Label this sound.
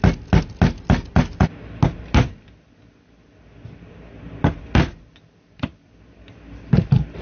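hand tool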